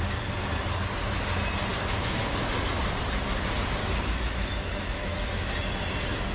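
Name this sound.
freight train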